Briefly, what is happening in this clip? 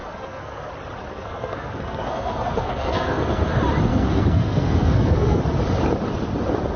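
Shallow creek running over stones: a steady rush of flowing water.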